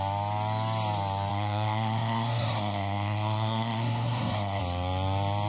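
Ryu two-stroke backpack brush cutter running at high speed, its engine note sagging and recovering about every second and a half to two seconds as the spinning head cuts into thick, tall grass.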